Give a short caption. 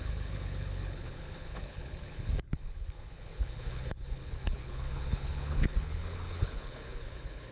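Off-road 4x4's engine running under load as it crawls over rough ground, the revs rising and falling, with a few sharp knocks along the way.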